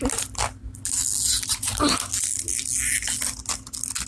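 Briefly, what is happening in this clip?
Plastic wrapping on a Mini Brands toy capsule being torn and crinkled open, partly with the teeth, in many irregular sharp crackles and rips.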